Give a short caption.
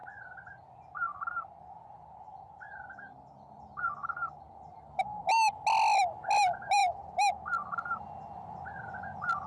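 Male spotted dove (tekukur) giving its cooing 'kuk-3' call, a lure call for hunting.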